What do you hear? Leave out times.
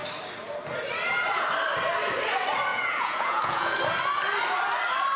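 Indoor basketball game: a basketball bouncing on a hardwood court, with crowd voices and shouts echoing in a large gym.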